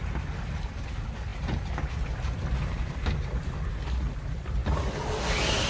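Wind buffeting the microphone: a steady, heavy low rumble. Near the end a louder hiss rises for about two seconds.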